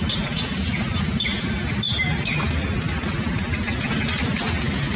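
Short, high-pitched chirps and squeaks: several spaced through the first couple of seconds, then a quick cluster near the end, over a steady low background hum.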